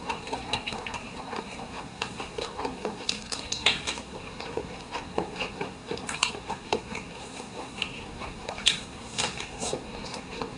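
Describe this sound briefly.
Close-up wet chewing and lip smacking of a juicy meatball stuffed with minced meat.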